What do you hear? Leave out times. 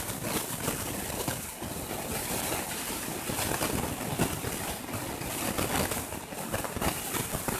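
Road traffic passing on a busy multi-lane road: a steady rush of car and tyre noise, with rough, irregular low rumbling throughout.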